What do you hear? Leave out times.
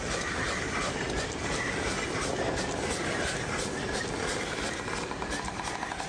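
Loaded narrow-gauge sugar-cane wagons rolling past on light track, their wheels clattering steadily over the rail joints with an on-and-off squeal, as a small steam locomotive works the train through the yard.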